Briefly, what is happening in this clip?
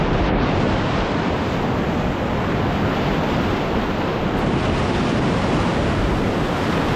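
Whitewater rapids rushing, a steady loud noise of churning water, with wind noise on the microphone.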